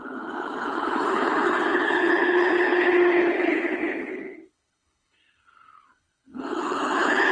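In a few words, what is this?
whistle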